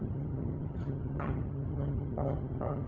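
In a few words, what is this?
spoon on plate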